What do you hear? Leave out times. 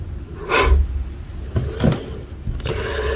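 A person breathing audibly: a few short breaths.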